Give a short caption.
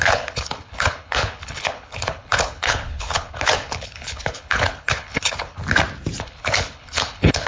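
A deck of oracle cards being shuffled by hand.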